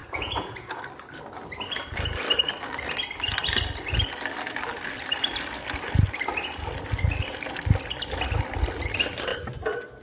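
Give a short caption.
Young European goldfinches giving short, repeated chirps, over scattered clicks and low thumps from birds moving about the cage.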